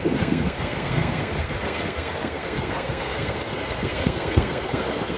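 Steady rush of water falling down the rockwork of a large ornamental fountain cascade.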